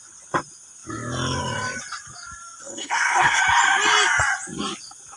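A rooster crowing once, starting about two and a half seconds in and lasting a second and a half. A shorter, lower call comes about a second before it, with a few faint clicks.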